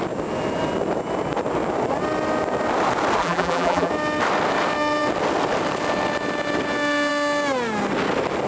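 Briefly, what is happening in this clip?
Wind rushing over the microphone of a camera riding on a Multiplex EasyStar RC plane in flight.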